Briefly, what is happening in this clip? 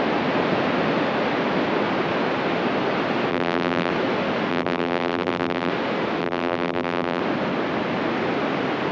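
Ocean surf, a steady wash of breaking waves with no single wave standing out.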